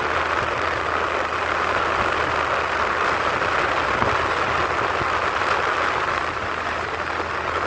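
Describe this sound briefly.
Car driving at steady speed: continuous road and engine noise.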